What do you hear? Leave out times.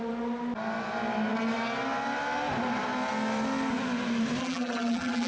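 Rally cars passing at full speed, one after another: engines revving hard, the pitch climbing through each gear and dropping at every shift.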